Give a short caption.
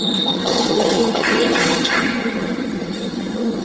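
A celluloid table tennis ball bouncing on the sports-hall floor, a run of light knocks that dies away, after a couple of sneaker squeaks on the court surface. The hall is reverberant.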